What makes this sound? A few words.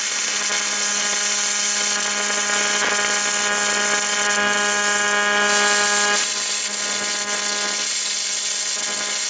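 TIG welder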